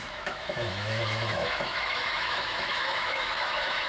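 Steady whooshing room noise, growing a little louder about one and a half seconds in. A brief low hum of a man's voice comes about a second in.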